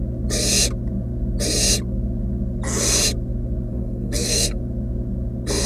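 Barn owl nestlings giving their rasping hiss, the 'snoring' food-begging call. About five short hisses come at a steady pace, roughly one a second.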